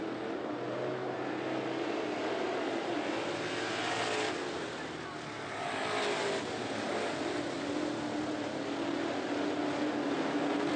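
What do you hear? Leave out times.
Classic-class dirt track race cars' engines running at speed around the oval in a steady drone.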